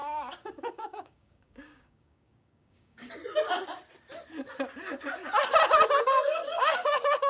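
A person laughing in quick bursts, a pause, then laughing harder and louder, ending in a long, high drawn-out laugh that cuts off suddenly.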